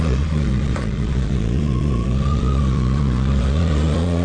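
Kawasaki ZX-6R's inline-four engine pulling away from a stop. The engine note holds steady, then rises in pitch through the last second or so.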